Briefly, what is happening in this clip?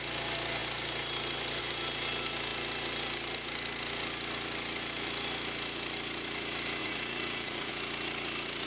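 Woodland Mills portable bandsaw mill running, its engine driving the band blade through a pine log.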